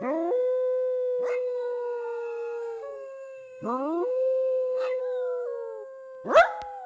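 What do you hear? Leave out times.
A chorus of howling canids.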